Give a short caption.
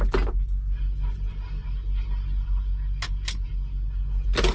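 Paper handling and small clicks and knocks inside a truck cab as a consignment note is held and written on, about a dozen short sharp sounds over a steady low hum.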